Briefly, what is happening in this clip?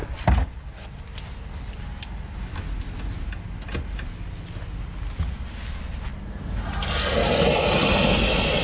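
Engine-driven high-pressure drain jetter.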